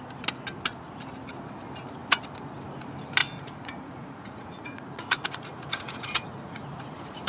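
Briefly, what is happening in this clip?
Thin stainless steel panels of a Bushbox Pocket folding wood stove clicking and clinking against each other as they are fitted and snapped together by hand.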